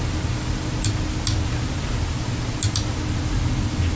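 Four faint, short clicks over near-silent room tone, in two pairs, typical of a computer mouse being clicked.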